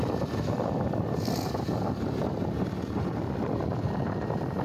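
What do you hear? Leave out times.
Motorcycle engine running at a steady cruising speed, with road and wind noise.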